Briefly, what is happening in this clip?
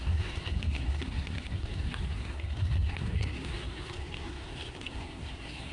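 Bicycle tyres rolling over a gravel trail: a steady crunching crackle of loose stones, with a fluctuating low rumble of wind buffeting the microphone on the moving bike.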